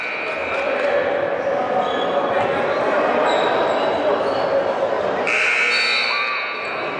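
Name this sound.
buzzer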